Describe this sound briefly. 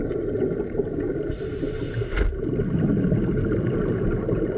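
Underwater scuba-diving sound: a steady low rumble.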